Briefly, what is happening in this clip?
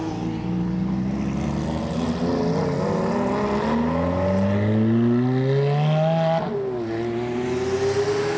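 Ferrari sports-car engines accelerating hard, the pitch climbing in long sweeps and dropping back at each gear change, again and again.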